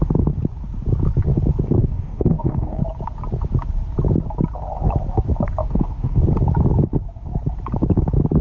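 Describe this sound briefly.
Muffled underwater rumble of river water moving against a camera's waterproof housing, with frequent small knocks and clicks throughout.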